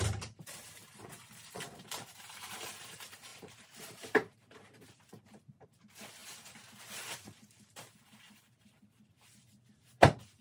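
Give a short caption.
Large plastic-backed absorbent pad rustling and crinkling as it is unfolded and shaken out over a plastic kiddie pool, with a few sharp knocks.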